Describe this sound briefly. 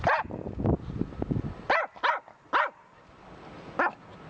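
Petit brabançon barking repeatedly at a cat: dozens of short, sharp barks in uneven runs, some in quick pairs and threes.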